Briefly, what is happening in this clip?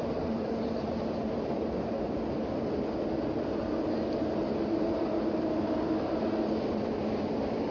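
Car tyres running over the corrugated steel decking of the Ponte 25 de Abril suspension bridge, heard from beneath: a steady hum made of several pitched tones that swell and fade as the traffic passes, over a rumble.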